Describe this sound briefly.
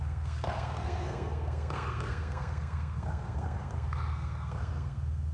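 Deep, steady rumbling drone with a slight pulse, overlaid by several patches of rushing, scraping noise that cut in abruptly and fade, like an ambient sound score for a dance performance.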